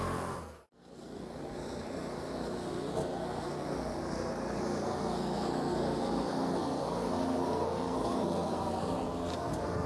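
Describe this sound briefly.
Mercury OptiMax outboard motor running steadily at low trolling speed.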